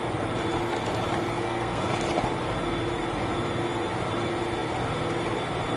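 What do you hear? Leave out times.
Steady whir of a small electric motor running evenly, with a faint steady hum over it.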